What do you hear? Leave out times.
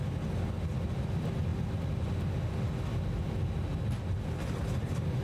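Cabin noise of an Airbus A320-200 taxiing: a steady low rumble from the engines at taxi power and the wheels rolling, with a steady mid-pitched hum over it.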